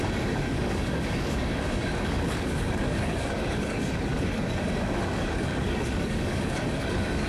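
Loaded coal hopper cars of a freight train rolling past, a steady rumble and clatter of steel wheels on the rail.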